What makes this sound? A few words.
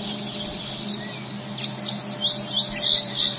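nature ambience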